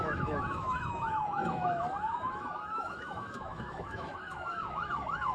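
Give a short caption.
Police car sirens.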